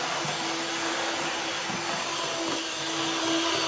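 N scale model locomotive running fast along the track at speed step 63: a steady whirring hiss with a low hum that drops out briefly about midway.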